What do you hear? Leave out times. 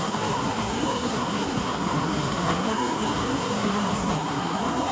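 Double-burner oil stove running with both burners lit: a steady rushing noise from the flames and the electric blower fans mounted under the stove.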